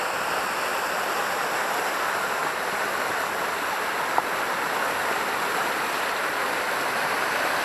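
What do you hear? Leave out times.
Creek water cascading over rock ledges and a small tiered waterfall, a steady rushing hiss.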